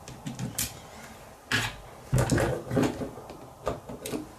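Plastic K'nex pieces clicking and clattering as they are handled against a wooden tabletop: a string of separate sharp clicks, the loudest about one and a half seconds in.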